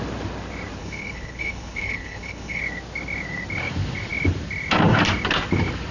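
Night-time crickets chirping in a steady run of short, even pulses. About four and a half seconds in comes a brief cluster of wooden knocks and clatter, like a cabin door or steps on boards.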